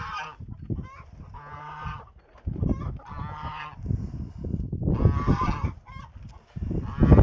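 Domestic white goose honking repeatedly, about five loud, harsh calls a second or two apart.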